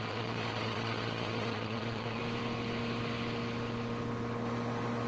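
Benelli 302S parallel-twin engine running at a steady speed while the bike cruises, its note holding level, with a steady rush of wind and road noise.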